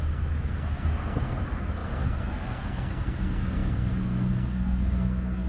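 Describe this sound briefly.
Street traffic close by: a steady low rumble of car engines.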